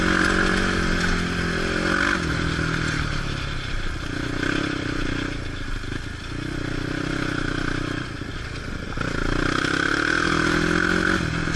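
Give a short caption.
Quad ATV engine running under changing throttle, its pitch rising and falling again and again, with rattling and knocks as the machine bounces over a rough, stony dirt track.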